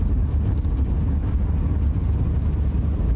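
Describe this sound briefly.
Car driving along at a steady speed: a constant low rumble of engine and road noise with no change in pace.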